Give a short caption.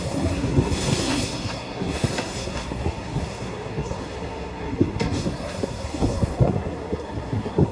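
A train passing with its wheels squealing in high, steady ringing tones.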